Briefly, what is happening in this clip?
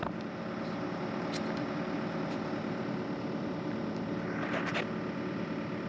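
Excavator engine running steadily while the machine picks through barn debris.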